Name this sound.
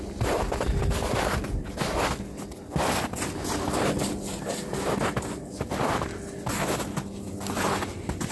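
footsteps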